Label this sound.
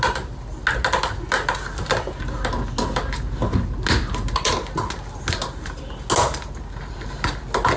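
food container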